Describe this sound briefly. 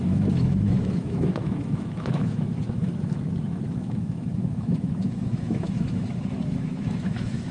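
Car engine running steadily at low speed, heard from inside the cabin as the car rolls slowly along.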